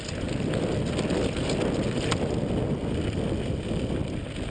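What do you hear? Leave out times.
Wind rushing over the microphone, mixed with a mountain bike's tyres rolling over a rocky gravel track, with scattered clicks and rattles from the bike.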